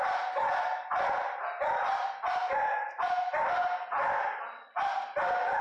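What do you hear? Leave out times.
Shelter dogs barking in a kennel block.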